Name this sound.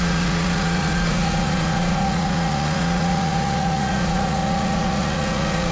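tractor engine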